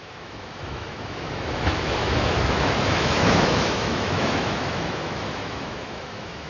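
Ocean waves: one surge of surf that swells to a peak about halfway through and then slowly ebbs away.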